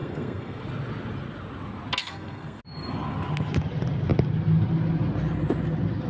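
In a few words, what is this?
vehicle engine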